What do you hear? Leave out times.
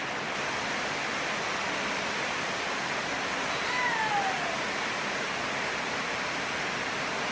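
Steady hiss of heavy rain.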